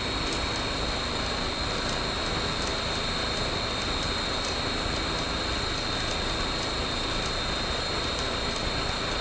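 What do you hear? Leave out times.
Hacker A60-16L brushless electric motor spinning a six-blade homemade propeller, throttled up in steps.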